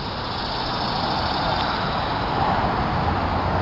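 Road vehicle noise: a steady rushing sound that swells slightly in the middle, with a low engine hum coming in near the end.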